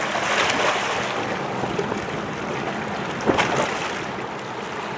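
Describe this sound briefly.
Sea waves washing in with wind.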